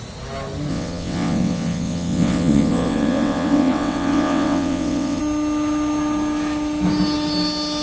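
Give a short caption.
AccTek CNC router spindle spinning up.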